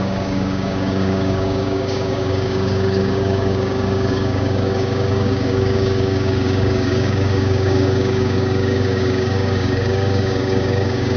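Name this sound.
small engine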